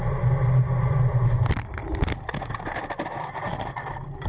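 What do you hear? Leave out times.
Bicycle crash.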